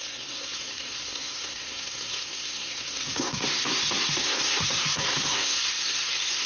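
Lingcod fillets and chopped garlic frying in hot oil in a nonstick skillet, sizzling steadily. About three seconds in, the sizzle grows louder and fills with crackling pops.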